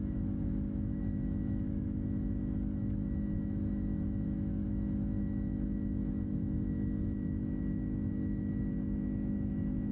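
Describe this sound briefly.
Loud, steady cabin noise of an airliner's turbofan jet engines at takeoff power during the initial climb, heard from a seat beside the wing engine: a deep drone with several steady hums and a thin high whine.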